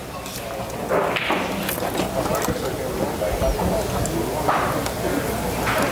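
Pool hall room noise: a steady low hum with indistinct background voices and a few faint clicks.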